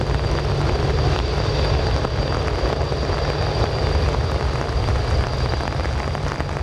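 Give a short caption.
Steady hiss of heavy rain over the low rumble of a Boeing 787-8's Rolls-Royce Trent 1000 jet engines at low power as the airliner taxis on a wet runway.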